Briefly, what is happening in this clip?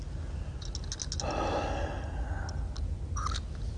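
Handling of an Autohaler, a breath-activated inhaler: a quick run of rattles and clicks as it is shaken and readied, and a breath out.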